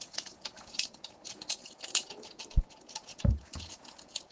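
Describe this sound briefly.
Small clicks, scrapes and rattles of a bolt and metal wire brackets being handled and threaded by hand into a motorcycle's front fender mount.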